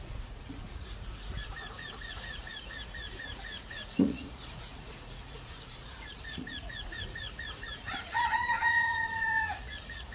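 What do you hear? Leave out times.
Chickens clucking.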